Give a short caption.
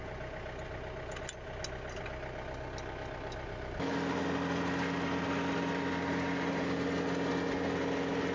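A John Deere 4044 compact tractor's diesel engine runs steadily.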